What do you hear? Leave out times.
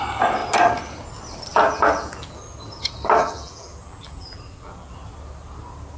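Bolts and washers being handled and fitted through wooden slats on a metal trailer frame.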